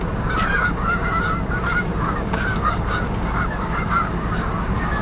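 A large flock of geese honking, many faint calls overlapping continuously.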